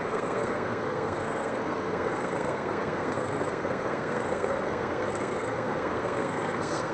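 Steady background hiss, with a faint high-pitched chirp repeating about once a second and a few soft ticks.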